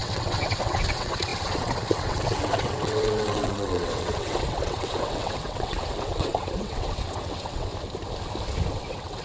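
Sloshing and splashing of a pair of bullocks' hooves and a wooden plough wading through a flooded, muddy paddy field. A brief pitched call sounds about three seconds in.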